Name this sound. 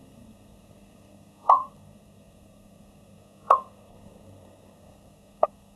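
keyboard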